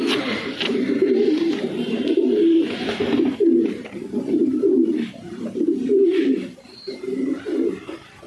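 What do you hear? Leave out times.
Racing pigeon cooing.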